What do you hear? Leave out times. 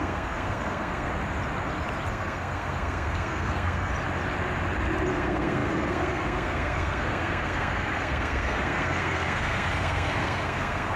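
Patrol boat running offshore: a steady low engine rumble under a broad wash of water and wind noise.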